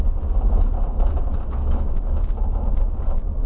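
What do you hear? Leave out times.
Regional coach driving along, heard from the driver's seat: a steady engine and road rumble, deepest in the bass, with no sharp events.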